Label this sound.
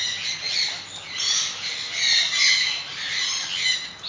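birds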